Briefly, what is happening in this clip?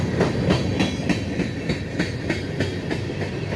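Freight train of steel hopper cars rolling past close by: a steady rumble and clatter of wheels on rail.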